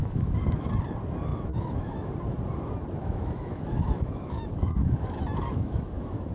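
A flock of common cranes calling in flight, many loud, overlapping rolling calls repeating throughout, over a low rumble of wind on the microphone.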